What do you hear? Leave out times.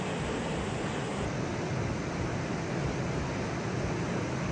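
Loud, steady rushing noise of a heavy rainstorm and floodwater, with wind, changing abruptly several times as one clip cuts to the next.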